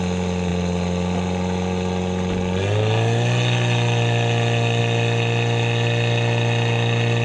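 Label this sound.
fire pump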